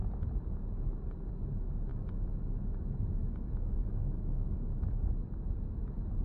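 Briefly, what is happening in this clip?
Car driving, heard from inside the cabin: a steady low rumble of engine and tyres on the road.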